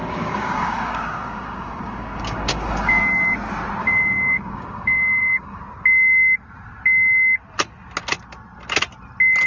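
Honda CR-V dashboard warning chime beeping five times, about once a second at one steady pitch, after the new key has switched the ignition on. Near the end come a short sixth beep and a few sharp clicks of the key in the ignition switch.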